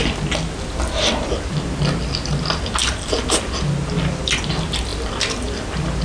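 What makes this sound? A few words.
chewing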